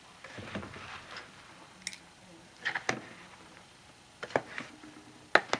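A spoon stirring thick, crumbly hot-process soap in a crock pot: soft scraping with a scattering of sharp clicks and knocks at irregular intervals as the spoon hits the pot.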